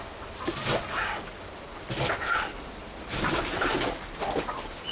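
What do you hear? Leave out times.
Fresh green beans being snapped by hand over a metal bowl: a string of short, irregular snaps and clicks. Birds call now and then in the background.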